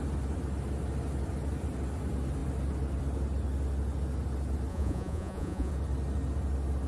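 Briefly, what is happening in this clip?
Steady drone of a Lockheed WP-3D Orion's four Allison T56 turboprop engines and propellers, heard inside the cockpit.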